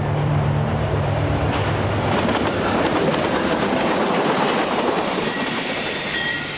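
Passenger train running along the line, a steady noise of the train on the rails that builds over the first two seconds and holds, easing slightly near the end.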